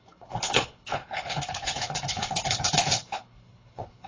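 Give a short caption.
Typing on a computer keyboard.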